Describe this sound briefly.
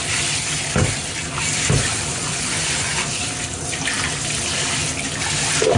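Kitchen faucet running steadily into a stainless-steel sink while a pan and a glass are scrubbed under the stream with a sponge. A few sharp knocks and clinks come as the dishes are handled.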